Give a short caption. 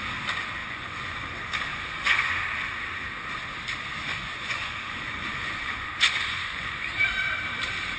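Ice hockey play heard across a rink: skate blades hissing and scraping on the ice, with sharp clacks of sticks and puck about half a dozen times.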